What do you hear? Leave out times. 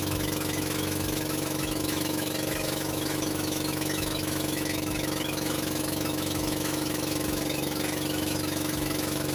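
Fishing boat's engine running loud and steady at one even speed.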